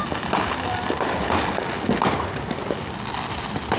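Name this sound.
fireworks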